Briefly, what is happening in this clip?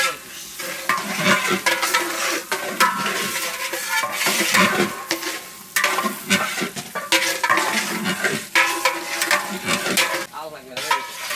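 Long metal ladle stirring thick tomato chutney in a large aluminium cooking pot over a wood fire, scraping the bottom and knocking against the pot's sides again and again.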